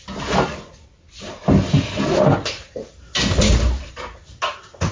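Refrigerator door being pulled open, with a series of knocks and clunks; the loudest, deepest clunk comes about three and a half seconds in.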